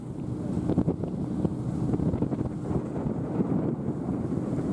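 Wind buffeting the microphone on board a moving water bus, over the steady low running of the boat's engine and water washing past the hull.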